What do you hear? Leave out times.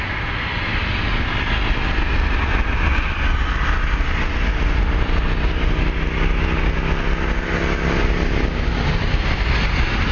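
Boeing 737 turbofan engines running on the runway: a steady jet drone with several humming tones that shift in pitch as the engines spool up and the airliner rolls for takeoff.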